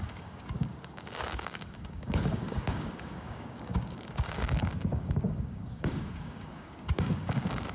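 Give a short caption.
Aerial fireworks shells bursting one after another in a display.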